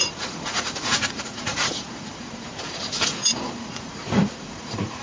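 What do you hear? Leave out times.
Light scratching of a paintbrush drawn across watercolour paper, with a few sharp little clinks of the brush on the paint tin and water jar.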